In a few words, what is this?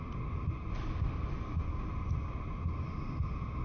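film soundtrack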